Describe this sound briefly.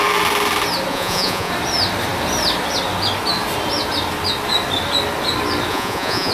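Small birds chirping again and again.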